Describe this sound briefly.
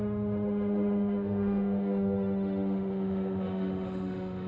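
Small single-engine propeller plane flying overhead: a steady propeller drone that sinks slowly in pitch.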